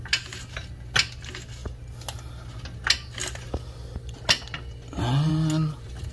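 Scattered sharp metallic clicks and clinks from a coilover's shock shaft and hardware being worked up into the upper mount, over a steady low hum, with a short low hum a little after five seconds in.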